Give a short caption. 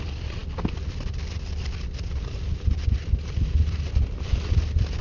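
Paper towel rustling and rubbing over a walnut bowl as it is wiped down and finish is wiped on, with a few light knocks, over a low steady hum.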